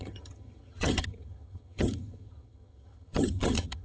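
Shotgun volley at a flock of geese overhead: about five loud shots spread over four seconds, the last two close together, with fainter pops in between and a short echo after each.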